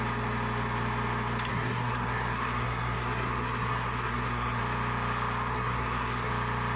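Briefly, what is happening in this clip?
Small electric rotary tool with a flexible-shaft handpiece running steadily at constant speed.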